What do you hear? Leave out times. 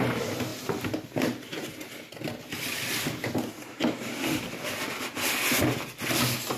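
Cardboard box and white polystyrene foam packing being handled and opened by hand: irregular scrapes, rustles and knocks.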